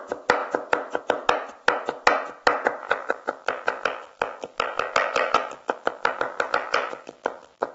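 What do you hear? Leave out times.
Chef's knife cutting green olives on a wooden cutting board, each stroke knocking on the board.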